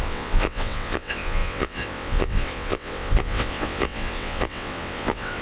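Heavy cleaver chopping pieces of goat intestine on a wooden log block: a steady run of sharp chops, about three every two seconds.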